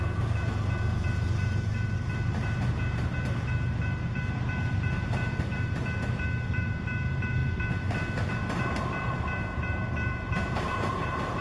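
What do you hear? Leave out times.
A long freight train of tank cars rolls steadily past. Its steel wheels rumble and clatter over the rail joints and the diamond crossing, over a steady high-pitched tone.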